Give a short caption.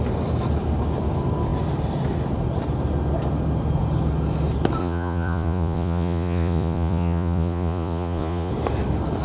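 A steady high-pitched chorus of insects in tropical forest, over a low rumble, with a few sharp clicks.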